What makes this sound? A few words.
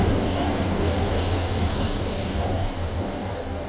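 train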